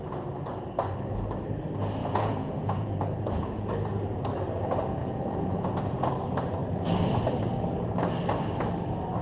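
Ice hockey play in front of the net: many short clacks of sticks and puck on the ice and skate blades cutting the ice, with two longer hissing skate scrapes, one a little past halfway and one near the end.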